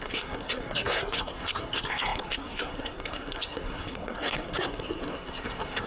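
Close-miked eating sounds: soft wet chewing and lip smacks with irregular small clicks, as soft, cartilaginous braised ray is torn by hand and chewed.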